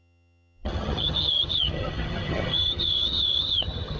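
A series of short, high, clear whistled notes in two groups, three and then four, several ending in a falling glide.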